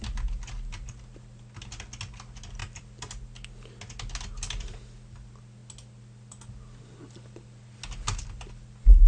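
Computer keyboard typing: faint, irregular key clicks as a terminal command is entered, over a steady low electrical hum. A brief low thump comes about nine seconds in.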